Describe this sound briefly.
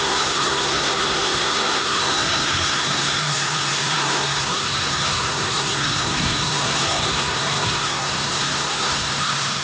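Vertical band sawmill blade cutting lengthwise through a large pine beam on the log carriage: a steady, loud sawing noise over the machine's running hum.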